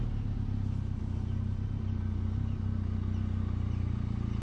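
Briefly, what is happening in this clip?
Benelli TRK 502X's parallel-twin engine running as the motorcycle is ridden at low speed. Its pitch rises and falls several times as the throttle is opened and closed.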